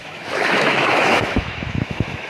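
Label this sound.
waves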